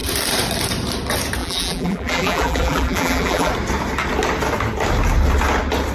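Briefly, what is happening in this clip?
Plastic parts of a baby piano play gym being handled and fitted together.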